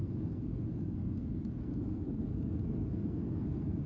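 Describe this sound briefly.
Cabin noise of a Boeing 737-700 in its initial climb after liftoff. Its CFM56-7B jet engines run at takeoff thrust, heard inside the cabin as a loud, steady low rumble.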